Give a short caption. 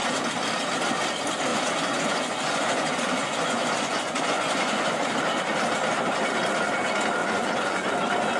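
Steam roller driving past on the road: a steady rumble and clatter of the engine and its iron wheels and rolls.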